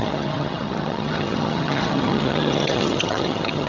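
A car engine idling with a steady low hum, with a few faint clicks about three seconds in.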